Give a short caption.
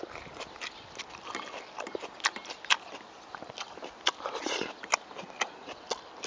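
Close-miked eating: wooden chopsticks clicking and scraping on a ceramic plate as the last of the spicy chewy noodles (jjolmyeon) is gathered up, with chewing and mouth clicks.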